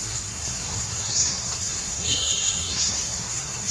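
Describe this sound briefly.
Steady high-pitched drone of insects.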